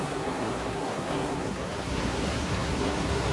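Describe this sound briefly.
Hydrotherapy pool jets churning the water.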